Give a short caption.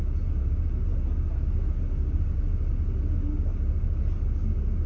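Steady low rumble of a double-decker bus's engine and body, heard inside the upper deck while the bus creeps forward in queued traffic.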